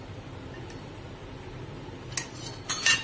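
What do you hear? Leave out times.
A small spoon clinking and scraping against stainless steel bowls as chopped vegetables are spooned into a mixing bowl.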